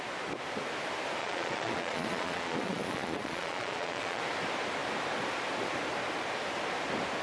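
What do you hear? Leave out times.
Steady rushing roar of the High Falls, a large waterfall on the Genesee River, with wind buffeting the microphone.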